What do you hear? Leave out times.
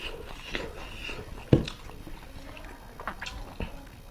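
Close-miked eating sounds: chewing and wet mouth clicks, with fingers squishing rice and curry on a banana leaf.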